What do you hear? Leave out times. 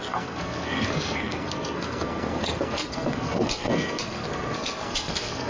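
Dogs licking their emptied plastic food bowls, with irregular clatters and knocks as the bowls are nosed and slide across a hard floor.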